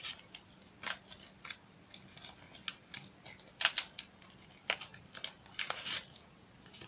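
Clear plastic packaging crinkling and crackling in short, irregular bursts as it is handled and opened, loudest about halfway through.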